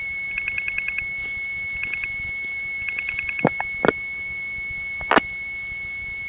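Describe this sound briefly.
Telephone line sounds of a call being switched through to a sub-exchange, recorded in 1970.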